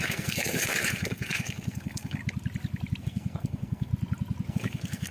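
Water splashing and trickling as the trap and catch are handled, fading after about a second and a half. Under it is a steady low putter with an even rapid beat, most likely a small boat engine left idling.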